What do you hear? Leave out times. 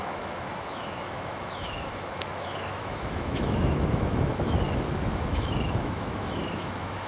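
Diesel freight locomotive approaching.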